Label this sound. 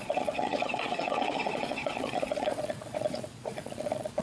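dab rig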